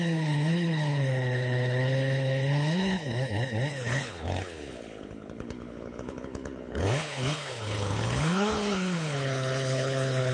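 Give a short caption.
Gas chainsaw with a 20-inch bar bucking a large log, its engine pitch rising and falling as the chain bogs under load and frees up in the cut.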